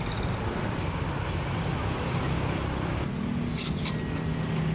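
Street traffic: motorbikes and cars passing, engines running with a steady low hum under an even road noise, and a few short high-pitched sounds about four seconds in.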